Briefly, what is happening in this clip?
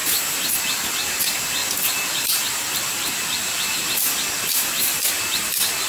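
A hoe chopping into wet soil and weeds.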